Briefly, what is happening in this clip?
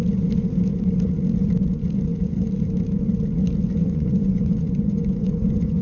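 Motor vehicle engine running at a steady cruising speed, a constant drone with a steady hum that holds unchanged throughout, picked up by a camera riding on the vehicle.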